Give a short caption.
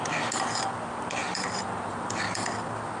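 Spoon stirring thick barbecue sauce in a bowl, giving several faint, irregular clicks as it touches the bowl's side.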